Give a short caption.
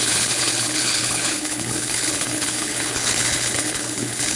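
Stick welding arc crackling steadily with a low hum.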